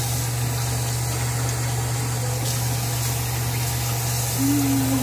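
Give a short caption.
Bathroom sink tap running steadily as water is scooped up in cupped hands, with a few short, faint vocal sounds from the girl.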